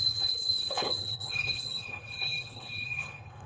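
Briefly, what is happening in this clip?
Metal ladle stirring in a stainless steel pot of mung bean soup, scraping the pot with a steady high-pitched squeal.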